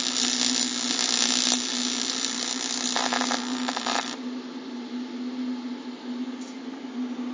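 AC TIG welding arc on thin aluminum from an AHP AlphaTIG 200X, with the AC balance set for more cleaning action: a steady buzzing hiss that stops suddenly about four and a half seconds in. A steady low hum runs under it, and a couple of faint clicks come near the end.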